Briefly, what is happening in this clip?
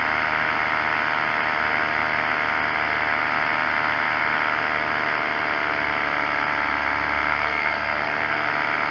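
Paramotor engine and propeller running at steady power in flight, a continuous buzz that holds its pitch.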